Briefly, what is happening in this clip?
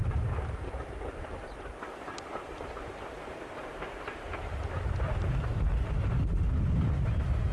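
Steam locomotive working a train of coaches, heard from afar, under heavy wind buffeting on the microphone.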